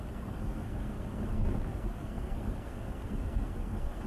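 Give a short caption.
Car driving on a wet road, heard from inside the cabin: a steady low rumble of tyres and engine that swells slightly now and then.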